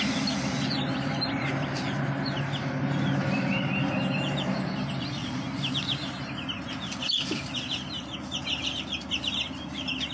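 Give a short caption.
A horse asleep on the ground snoring faintly, with birds chirping.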